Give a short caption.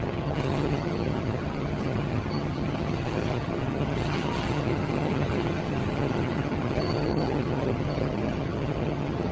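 New York City subway car running on its line, heard from inside the car: a steady, loud rumble of wheels and running gear.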